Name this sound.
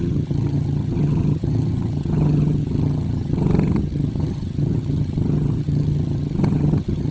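cat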